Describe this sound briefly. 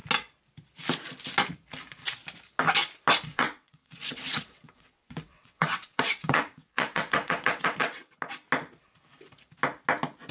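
Chef's knife slicing an onion on a plastic cutting board: the blade knocks against the board in irregular runs of quick strokes, with short pauses between runs.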